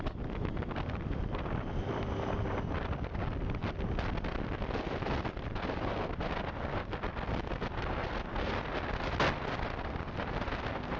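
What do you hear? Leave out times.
Wind buffeting the microphone of a Triumph Street Triple at road speed.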